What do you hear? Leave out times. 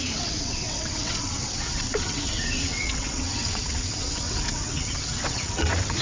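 Insects droning steadily in a high, even hiss, with scattered small clicks and rustles and a few faint short chirps.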